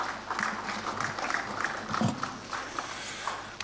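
Audience applauding, a dense patter of uneven hand claps.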